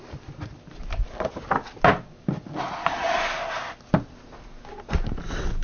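Large hardcover atlas handled on a wooden table: several light knocks and one sharp knock a little over one and a half seconds in as the book is opened, then two stretches of paper pages rustling as they are turned.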